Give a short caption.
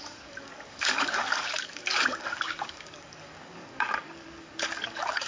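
Water splashing and sloshing in irregular bursts as an octopus is scrubbed and rinsed by hand in shallow stream water, over a faint steady trickle of the stream.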